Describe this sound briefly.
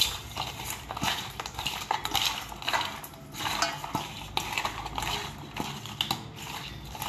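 Hands mixing pieces of kawai fish (climbing perch) with salt and spice in a stainless steel bowl, making irregular clinks, knocks and scrapes against the metal.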